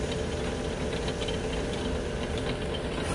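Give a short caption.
Metal lathe running steadily while a boring bar cuts the bolt-nose recess in a Remington 700 barrel tenon.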